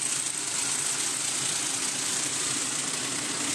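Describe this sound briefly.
Automatic paper straw counting and packing machine running steadily, with a constant mechanical hum and hiss and light clicking as the straws are counted and carried along in bundles.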